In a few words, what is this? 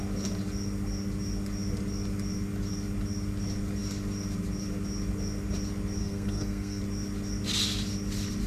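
cricket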